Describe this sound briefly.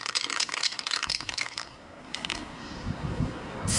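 Aerosol spray-paint can.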